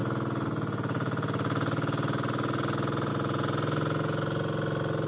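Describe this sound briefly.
Small motorboat's engine running steadily under way.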